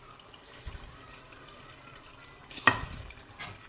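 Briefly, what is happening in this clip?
Curry simmering in a steel pot with a faint, steady sizzle.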